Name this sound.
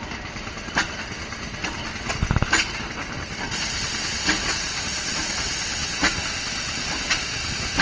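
stationary engine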